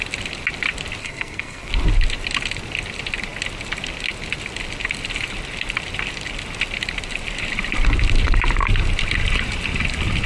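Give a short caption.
Underwater ambience heard through a GoPro's waterproof housing: a steady hiss with constant fine crackling and scattered clicks.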